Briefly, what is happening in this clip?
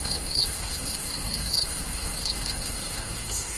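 Rural outdoor ambience: insects droning in a steady high whine, with runs of short, quickly repeated high chirps over a low rumble.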